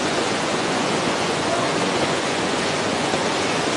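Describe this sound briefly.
A steady, even hiss that stays at one level without rhythm or change, with a few faint short calls now and then.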